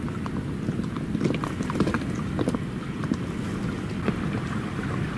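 Small waves lapping against an inflatable PVC boat's tube: faint, irregular little patters and splashes, a few louder about two seconds in, over a low rumble of wind.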